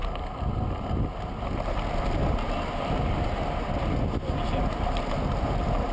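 Wind buffeting the microphone of an action camera on a moving road bike: a loud, steady low rumble of rushing air that cuts off abruptly at the end.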